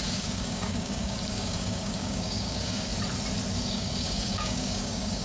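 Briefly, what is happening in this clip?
Beef steak sizzling in hot fat in a cast-iron skillet as it is basted with a spoon.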